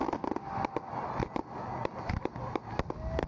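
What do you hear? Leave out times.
Fireworks barrage fired at close range: a steady rushing roar.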